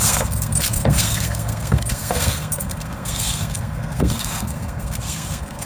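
Light metallic jingling from an English bulldog's collar as it walks with a cardboard box over its head, with a few sharp clicks about a half, one and a half and four seconds in. Underneath is a low steady rumble that weakens about halfway through.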